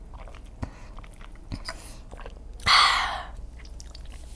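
Close-miked mouth sounds of eating and drinking: scattered small wet clicks of chewing and sipping through a straw, and one breathy exhale, an "ahh", about three seconds in.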